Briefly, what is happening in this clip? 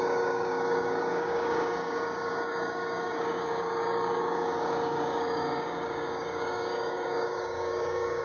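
Electric radio-controlled model Chinook helicopter with twin three-bladed rotors, its motors and rotors running as it lifts off and flies. A steady whine of several tones, shifting a little in pitch.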